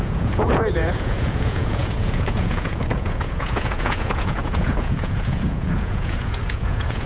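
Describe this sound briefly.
Wind buffeting the microphone over the rolling noise of a mountain bike's tyres on a loose, rocky dirt trail at speed, with scattered knocks and clatter from the bike hitting rocks and roots.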